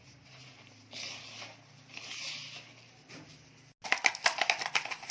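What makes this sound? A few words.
hand mixing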